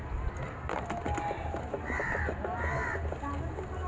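A bird calling twice, two harsh arched calls about two and three seconds in. A couple of sharp clicks come near the start and about a second in, from handling the amplifier and its wires.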